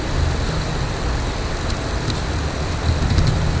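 Steady low background hum with a few faint keyboard clicks around the middle.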